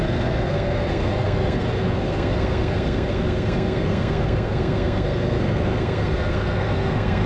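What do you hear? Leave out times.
Adventure motorcycle engine idling steadily.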